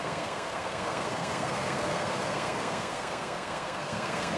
Plaża dla psów w Brzeźnie, Przemysłowa, Gdańsk, Polska - Sea Waves On a Rocky Shore
This recording was made with a Sony PCM-D100 handheld placed on a Rycote suspension. On top of a standard Sony windshield, I have placed Rycote BBG Windjammer. It was a fairly windy afternoon.